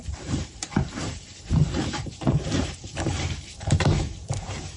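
Hands mixing and patting damp potting mix in a shallow plastic tub: soft, irregular crumbly rustling, with one sharp knock about four seconds in.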